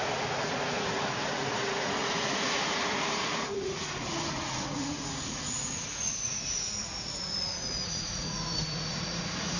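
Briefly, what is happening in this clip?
Modified pulling tractor under full power during a pull: dense engine noise with a high whine that climbs slowly.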